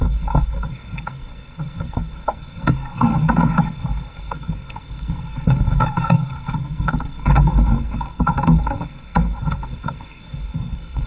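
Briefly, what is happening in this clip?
Water slapping and sloshing against a plastic kayak hull, heard as an uneven low rumble with scattered irregular knocks and clicks.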